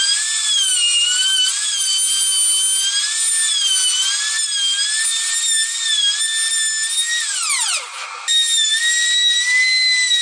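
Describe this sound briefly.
A few short scraping strokes of a bench chisel paring pine.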